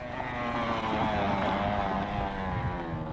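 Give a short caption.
Small motocross bike's two-stroke engine revving hard as it passes close by and pulls away, its pitch rising and falling with the throttle.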